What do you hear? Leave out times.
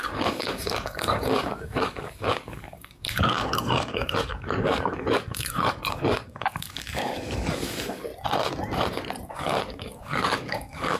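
Crunching and chewing of green-coloured freezer ice, close to a clip-on microphone: a rapid, continuous run of crisp bites and crunches.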